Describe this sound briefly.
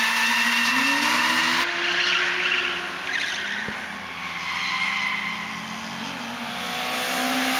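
Rear-wheel-drive Daihatsu Opti kei car drifting: its small engine revs up and down through the corners while the tyres squeal as they slide.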